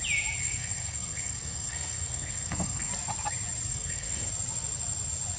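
An animal calling: one high call that falls in pitch just after the start, followed by a run of short falling chirps about every half second, over a steady low rumble of background noise.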